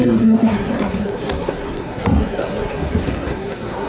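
A man's voice briefly at the start, then a single dull thump about two seconds in as a small cardboard box of trading cards is set down on the table, with light handling clicks around it.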